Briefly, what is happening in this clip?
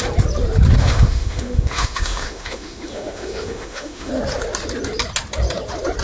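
A flock of Trakya Makaracı pigeons cooing steadily, with a few short bursts of wing flapping.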